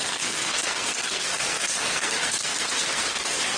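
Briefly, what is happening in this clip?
Steady rain falling on a garden's shrubs and fallen leaves.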